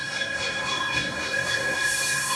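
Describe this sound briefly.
Wilmington & Western 4-4-0 steam locomotive No. 98 moving slowly, with a steady hiss of steam and a steady high-pitched whine.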